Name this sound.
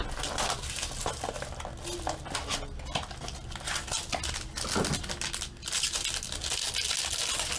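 card pack wrapper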